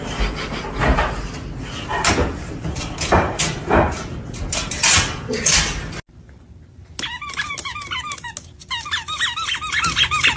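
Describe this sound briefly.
A dog pawing at the latch of a metal wire crate, rattling the door in a string of sharp knocks and squeaks.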